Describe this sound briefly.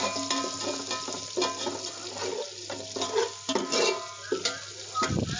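Cumin and ginger-garlic sizzling in hot oil in a pan while a spatula stirs them, its repeated scrapes and clacks against the pan.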